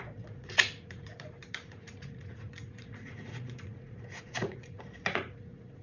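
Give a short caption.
Wooden panel and wooden rail clamp being handled on a workbench: scattered light knocks, taps and clicks.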